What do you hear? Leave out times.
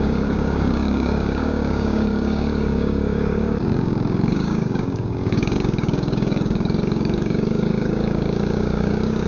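Single-cylinder motorcycle engine running under way, the 223cc CG250 thumper in the RPS Condor.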